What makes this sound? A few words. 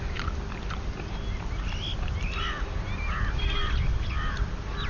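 bird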